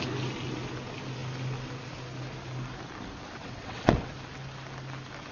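Steady rain falling, with a low steady hum that stops about five seconds in. A single sharp snap about three and a half seconds in as an umbrella is popped open, then a smaller click near the end.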